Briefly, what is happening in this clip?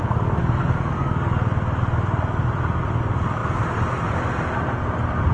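Floodwater rushing steadily into a clogged street culvert drain as it is being cleared.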